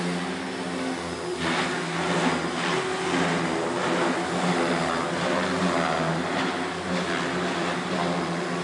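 MSH Mini Protos electric RC helicopter in flight: the steady whine of its brushless motor and drive with the rush of the spinning rotor blades, rising and easing slightly as it manoeuvres.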